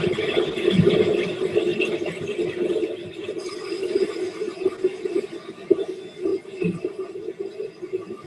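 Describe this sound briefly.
Water and grist running into a distillery mash tun: a steady rush with a hum underneath.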